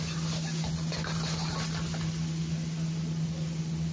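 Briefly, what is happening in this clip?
Vegetables sizzling in a hot carbon-steel wok as a metal spatula stirs and scrapes them, with many short clinks of metal on the pan. A steady low hum runs underneath.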